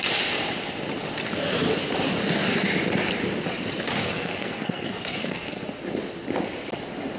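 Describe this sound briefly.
Ice hockey skates scraping on the rink ice, with sharp clacks of sticks and puck.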